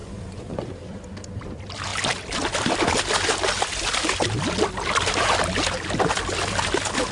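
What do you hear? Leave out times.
Sea water sloshing and splashing against a small boat's hull, in uneven surges, as a hooked Atlantic bonito is drawn through the surface alongside.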